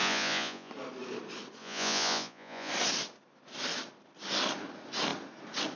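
Cloth wiped in repeated strokes over a freshly sanded wall-putty surface to clear off the sanding dust; each stroke a short dry swish, the strokes coming quicker toward the end.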